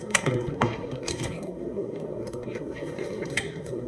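A person chewing a mouthful of flatbread sandwich with the mouth closed: faint, soft clicks and crunches, most of them in the first second and a half, over a faint steady hum.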